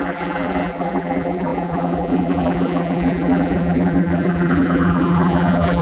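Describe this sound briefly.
Steam locomotive Sierra Leone and its train of coaches passing at speed.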